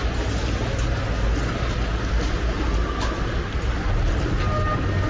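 Steady low rumble of boat engines running on the canal below.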